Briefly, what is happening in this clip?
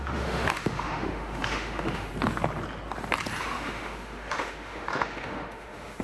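Hockey skate blades scraping on rink ice.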